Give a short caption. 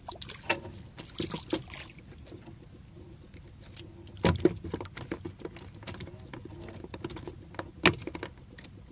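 Scattered light clicks and knocks of a fisherman's hands working a handline and hooks on a small outrigger boat, over a low wash of water against the hull. A few sharper knocks stand out among the clicks.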